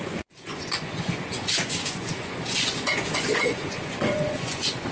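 Dishes and utensils clinking and knocking: about half a dozen separate clinks, one near the end leaving a brief ring. The sound cuts to silence for a moment about half a second in.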